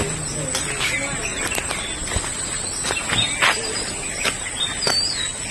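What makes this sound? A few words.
outdoor ambience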